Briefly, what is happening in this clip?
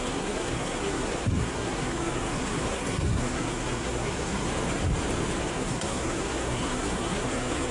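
Steady hum of a car engine idling, with a dozen or so irregular, short low thumps through it.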